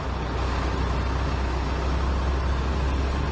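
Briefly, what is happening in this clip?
Steady low engine rumble of an aircraft tow tractor hauling a helicopter.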